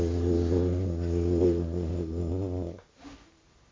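A man's voice making one long, low, droning hum that wavers slightly in pitch, a vocal imitation of the weight pressing down through the columns. It stops about three seconds in.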